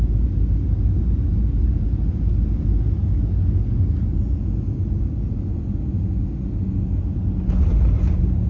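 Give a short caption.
Airliner cabin noise on arrival.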